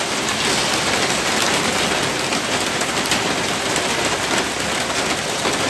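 Steady heavy rain falling on grass and ground, an even hiss throughout.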